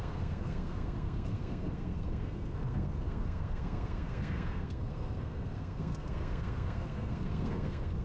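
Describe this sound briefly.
Honda outboard motor running steadily as a low rumble, with wind buffeting the microphone and sea water washing against the aluminium hull.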